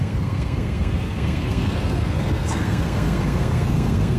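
Street background noise: a steady low rumble, with faint voices.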